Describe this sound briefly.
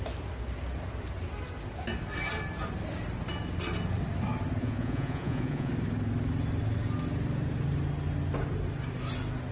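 Steel spatula clicking and scraping on a flat iron griddle while an egg omelette fries, with scattered sharp metal clicks.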